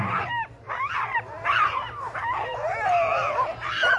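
A harnessed sled dog team barking and crying out all at once, many overlapping high calls rising and falling in pitch: the excited din of dogs held back at a race start, eager to run.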